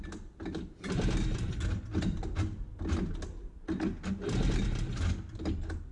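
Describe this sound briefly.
1980 Yamaha Enticer 300 two-stroke twin being turned over by repeated yanks on its recoil pull rope, without firing, during a compression test, with a compression gauge screwed into the spark plug hole.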